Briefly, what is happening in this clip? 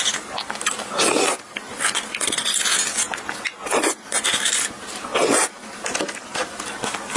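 Metal spoon scraping and clicking against a spiny sea urchin shell, scooping out the roe, as many small sharp clicks. A few louder eating sounds come in between.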